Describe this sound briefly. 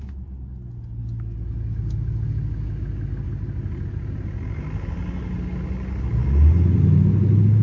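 Straight-piped 2021 Dodge Durango R/T's 5.7-litre HEMI V8, heard from inside the cabin.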